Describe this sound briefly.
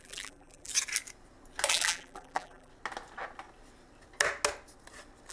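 Eggs cracked one after another into a plastic blender jar.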